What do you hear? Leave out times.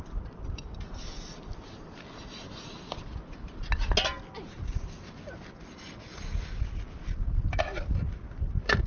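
Metal pots, pans and round trays being handled and set down on the ground, with a few sharp clinks and knocks spread out among quieter rattling.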